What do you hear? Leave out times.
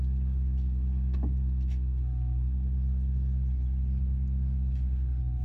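Steady low motor hum, like an engine idling.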